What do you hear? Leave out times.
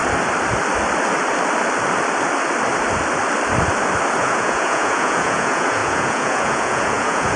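Heavy tropical rain pouring onto a flooded street, a dense, steady hiss of rain striking water-covered road over water running across the surface.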